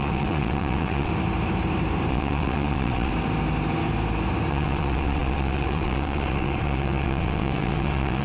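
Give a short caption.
Engine of a sand dredger pump running steadily, over the constant rush of water and sand slurry being jetted and sucked out of a ship's hold.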